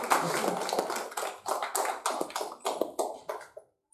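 A small group clapping hands, scattered and irregular, thinning out and dying away near the end.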